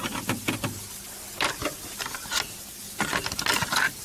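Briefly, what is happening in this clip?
Hands rolling a ground-beef-filled pancake on a china plate.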